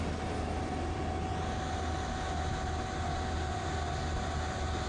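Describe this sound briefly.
Tracked soil-nail drill rig running.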